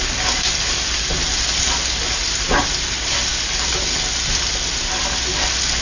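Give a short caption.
Pre-fried beef strips frying with sautéed onions and masala in a pan, a faint steady sizzle, being stirred, with a few short scrapes scattered through.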